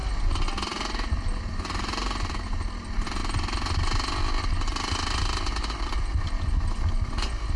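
1981 Yamaha YZ250's two-stroke single-cylinder engine running at low revs with a fast, even stream of firing pulses as the motocross bike rolls slowly along.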